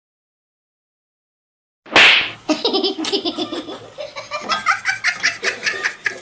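Silence for about two seconds, then a sudden loud burst and a run of rapid, pulsing laughter.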